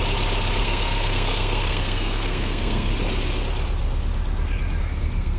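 Freshly rebuilt twin-carburettor car engine idling steadily on its first run after the rebuild.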